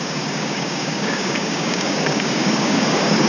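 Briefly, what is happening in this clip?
Wind rushing over the microphone of a camera on a mountain bike moving at speed, with the tyres rolling over a dirt and gravel trail and occasional small clicks.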